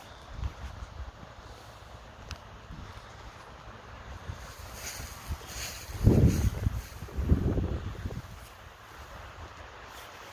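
Wind buffeting the phone's microphone as a steady low rumble, with two stronger gusts about five and a half and seven seconds in.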